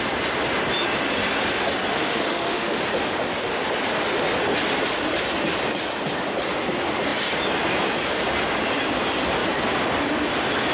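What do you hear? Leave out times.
Freight train of autorack cars rolling past close by: steel wheels on rail, with steady clickety-clack over the rail joints.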